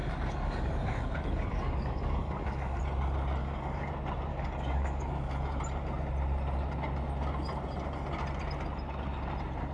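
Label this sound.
bulldozer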